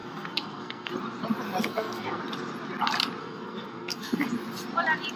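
Indistinct voices murmuring in a busy office lobby, with scattered sharp clicks and knocks.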